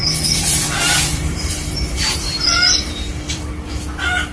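Birds chirping faintly in short calls, about five of them spread across a few seconds, over a steady low hum.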